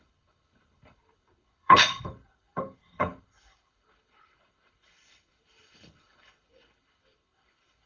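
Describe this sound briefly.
Plates being set down on a cloth-covered table.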